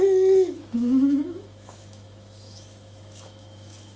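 A toddler humming twice while eating: a short level 'mmm', then a rising one about a second in.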